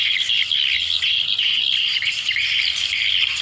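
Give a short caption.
Swiftlet lure call: a dense, unbroken chatter of high twittering chirps, the sound played from swiftlet houses to draw swiftlets in to roost and nest.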